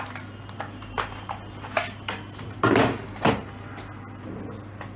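Plastic gaming keyboard being handled and set down on its cardboard box: a few light taps and clicks, then two louder knocks about three seconds in, half a second apart.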